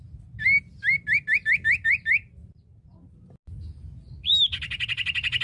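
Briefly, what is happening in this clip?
Ioras (cipoh/sirtu) calling.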